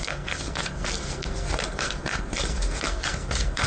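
A deck of tarot cards being shuffled by hand: a steady run of irregular card flicks and snaps, several a second.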